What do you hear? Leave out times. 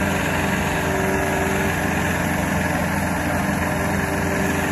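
Engine of a small remote-controlled mobile home tug running steadily as it moves a doublewide section, with a higher tone that comes and goes over the engine note.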